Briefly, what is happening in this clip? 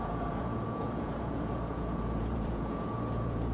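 Electric commuter train standing at a station platform, its equipment giving a steady low hum with a constant high-pitched whine.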